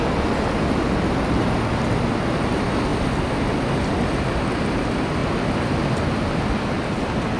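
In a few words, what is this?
river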